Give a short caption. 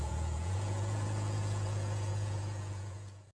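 Car engines revving, their pitch sweeping sharply up and down several times.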